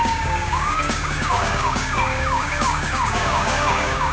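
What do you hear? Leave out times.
Siren wailing: one slow rise and fall in pitch.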